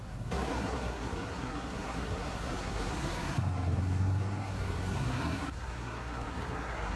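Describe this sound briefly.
Roadworks and street traffic: motor vehicle and construction machinery engines running.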